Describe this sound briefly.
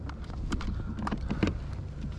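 Scattered knocks, taps and clatter against a plastic kayak's deck and fittings as a freshly landed halibut and fishing gear are handled.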